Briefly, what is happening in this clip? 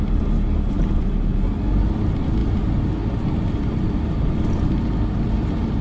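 Dennis Dart single-deck bus's diesel engine pulling hard at speed, heard from inside the saloon.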